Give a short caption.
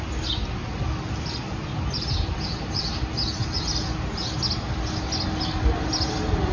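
Small birds chirping in quick, repeated short notes, over a steady low rumble of wind on the microphone.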